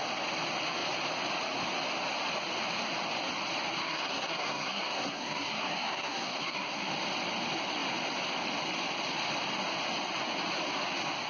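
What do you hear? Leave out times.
Water pouring and splashing off the wooden overshot waterwheel's buckets into the tailrace: a steady rushing splash.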